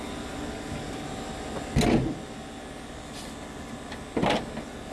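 Two short, loud thunks from the car's hood, about two seconds in and again about two and a half seconds later, as the hood is popped and lifted open.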